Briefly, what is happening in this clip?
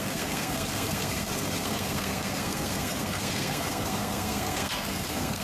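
Beef patties and onions sizzling on a hot flat-top griddle, a steady frying hiss over a low hum, with a metal spatula clicking and scraping on the griddle a few times.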